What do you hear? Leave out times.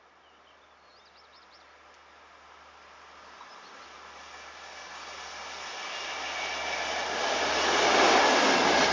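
Train running by on the line.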